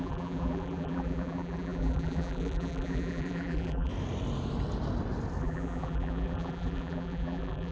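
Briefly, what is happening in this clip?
Steady city street traffic noise.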